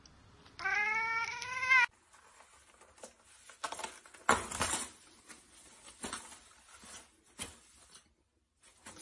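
A cat gives one loud meow lasting about a second, with a slightly rising pitch. It cuts off abruptly, and scattered paper rustling and soft knocks follow as a kitten claws at and unrolls a toilet paper roll.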